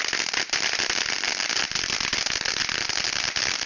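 Crackling Power Category 1 firework fountain burning: a dense, rapid crackle of many small pops over a steady hiss of sparks.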